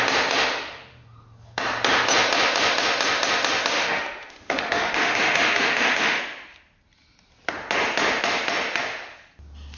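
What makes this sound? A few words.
impact wrench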